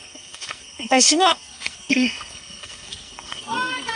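Short wavering vocal calls about a second in and again about two seconds in, then voices speaking near the end.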